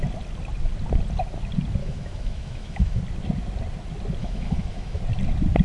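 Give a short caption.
Water moving around a camera held underwater while swimming: a muffled, irregular low rumble and swish, with a few sharp clicks scattered through.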